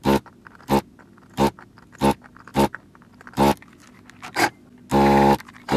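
Vacuum pump of a gun-type desoldering station switched on in short pulses, each a brief buzzing suck of air and molten solder through the heated nozzle, repeating about every two-thirds of a second, with one longer half-second run near the end.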